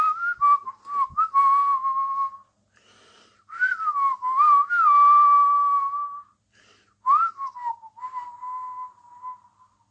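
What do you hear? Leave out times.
A man whistling through pursed lips in about six short phrases separated by pauses. Each phrase slides down from a higher note, runs through a few quick short notes and ends on a longer held note, with a breathy rush of air at the starts.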